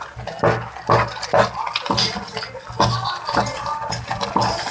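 A spoon stirring thick carrot paste in a pan on a gas stove, knocking and scraping against the pan in a string of irregular clicks while the paste is cooked down to dry out its water.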